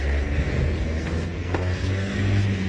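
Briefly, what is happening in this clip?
A road vehicle passing.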